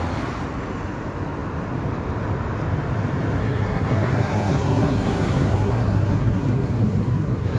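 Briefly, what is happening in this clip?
Class 60 diesel freight locomotive.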